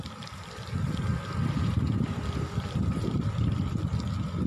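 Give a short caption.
Wind buffeting the microphone of a camera riding along on a moving bicycle.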